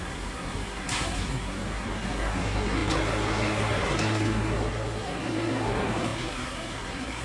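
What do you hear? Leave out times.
Workshop tool and metal-part noises during scooter CVT reassembly over a steady low hum.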